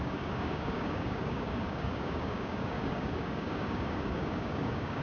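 Waterfall: the steady rushing of falling water, even and unbroken.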